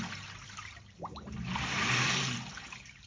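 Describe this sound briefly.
LG Turbodrum WTR807 direct-drive top-loading washer agitating its load in water. It starts abruptly.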